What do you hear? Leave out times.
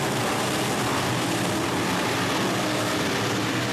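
A pack of dirt-track sport modified race cars' V8 engines running hard at racing speed, a loud, continuous engine sound that swells and eases slightly as the cars circle the oval.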